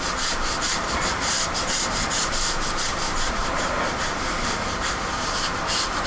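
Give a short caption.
Flat paintbrush stroking paint onto grey scrapbooking card.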